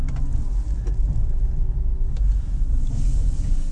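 Porsche Cayman 987's mid-mounted flat-six running at low revs, heard inside the cabin as a steady low rumble, with revs held down by the traction control as the car struggles for grip on light snow.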